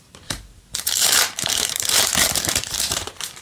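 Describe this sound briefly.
Foil Yu-Gi-Oh! Synchro Storm booster pack wrappers crinkling and being torn open, in three bursts of crackling.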